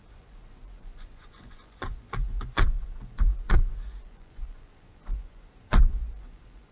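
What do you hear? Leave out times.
Plastic interior pillar trim panel of a 2015 VW Beetle being pressed by hand and snapped onto its clips: about six sharp knocks and snaps at irregular spacing.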